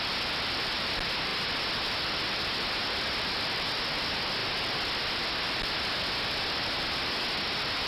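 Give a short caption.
Loud, steady hiss of static like white noise, unchanging in level and colour.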